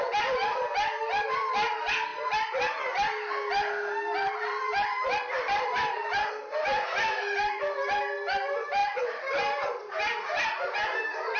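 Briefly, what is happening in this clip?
Wolf hybrids and dogs howling together in chorus: many overlapping shrill howls and yips over a low, sonorous, held howl from a pit bull–boxer mix.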